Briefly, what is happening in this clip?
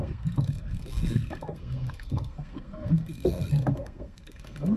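Spinning fishing reel being worked against a hooked fish, its drag and gears clicking in short spells.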